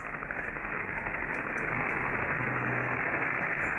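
Receiver hiss from a Yaesu FT-847 on single-sideband (USB) at 27.560 MHz, the 11-metre band, with no voice on the channel. The hiss is dull, with no high end, and grows slowly louder.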